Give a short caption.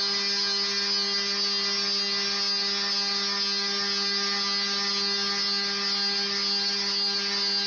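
Motor drive of a near-field antenna scanner's linear-rail gantry running at constant speed.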